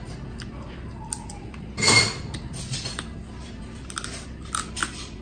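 Eating sounds from boiled crab being picked apart by hand and chewed: soft crunching and small clicks, with one short, louder noise about two seconds in.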